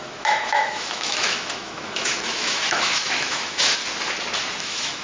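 Handling noises on a manual single-punch tablet press: two sharp knocks about half a second in as the clear plastic powder hopper is set in place, then irregular lighter clicks, taps and rustling.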